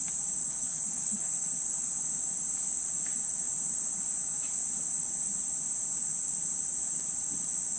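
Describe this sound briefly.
Insect chorus.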